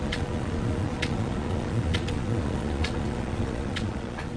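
Hermle 1161-853 grandfather clock movement ticking steadily at about one tick a second as its pendulum swings, running again after repair. It fades out near the end.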